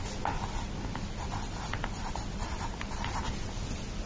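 Pencil writing a short word on workbook paper: a run of faint, short scratching strokes.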